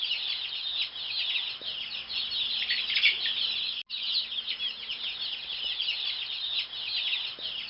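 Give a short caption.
A flock of young chicks peeping, a dense, continuous chorus of high chirps.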